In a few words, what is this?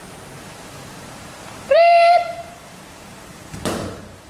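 footsteps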